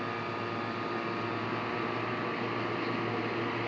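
Fire-fighting pump engine running steadily, a constant droning hum with a clear, unchanging pitch, feeding water into the hoses.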